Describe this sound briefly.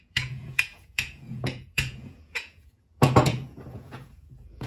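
Wooden rolling pin rolling yeast dough out on a floured wooden countertop.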